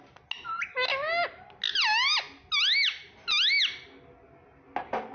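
Pet ring-necked parakeet vocalizing close up: a run of about five loud, squeaky whistled calls, each sweeping down and back up in pitch, followed by a few short sharp notes about four and a half seconds in.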